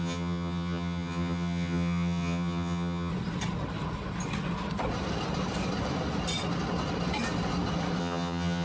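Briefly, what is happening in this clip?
Metal lathe running steadily with a boring bar working inside the bore of an iron helical gear blank: a low even hum with a few light ticks.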